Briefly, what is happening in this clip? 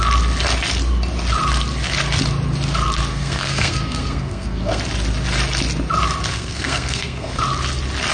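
Hands kneading sliced onion and urad dal flour dough in a steel bowl: repeated soft squishing and rustling.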